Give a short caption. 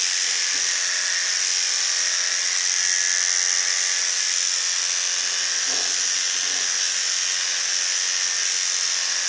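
Electric dog grooming clippers running steadily as they clip a Yorkshire Terrier's coat, a constant high buzz that doesn't change.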